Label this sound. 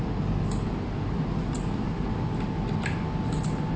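computer mouse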